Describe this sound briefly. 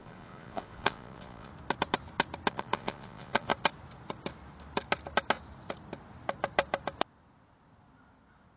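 Cleaver chopping garlic on a wooden cutting board.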